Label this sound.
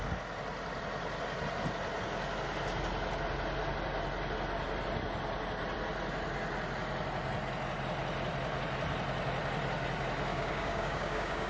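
diesel engine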